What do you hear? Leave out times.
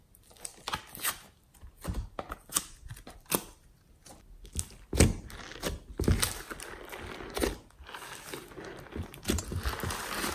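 Hands handling soft clay shapes, slime and loose sequins in a clear tub: irregular taps, thuds and crinkles.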